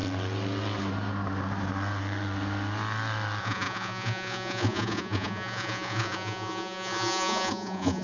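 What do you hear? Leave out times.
Fiat 126p rally car's air-cooled two-cylinder engine driven hard, its pitch climbing under full throttle.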